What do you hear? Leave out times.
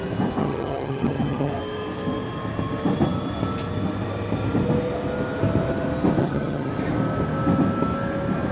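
Semboku 9300 series electric train running, its Hitachi SiC VVVF inverter whine rising steadily in pitch as the train accelerates.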